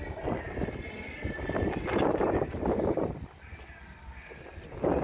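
Wind buffeting the microphone in uneven gusts, loudest about two seconds in and again near the end.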